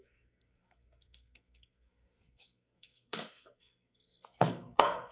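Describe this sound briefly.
Steel spoon stirring thick semolina-and-curd batter in a steel plate.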